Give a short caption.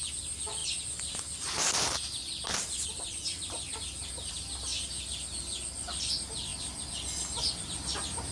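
Chickens clucking in the background.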